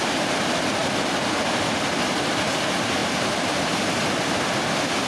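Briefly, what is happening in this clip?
Acquafraggia waterfalls: two tall cascades falling onto the rocks at their foot, a steady, loud rush of water that does not change.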